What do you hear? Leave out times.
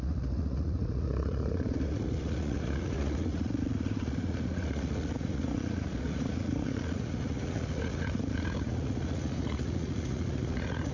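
ATV engine running while riding a dirt trail, its pitch rising and falling with the throttle. A rushing noise comes and goes over it.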